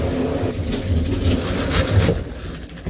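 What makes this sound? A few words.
water tap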